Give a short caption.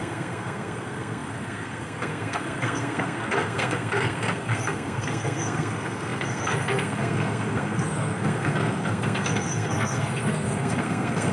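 Komatsu PC120-5 hydraulic crawler excavator working: its diesel engine runs under load, with metal clanking and squealing from the steel tracks and bucket.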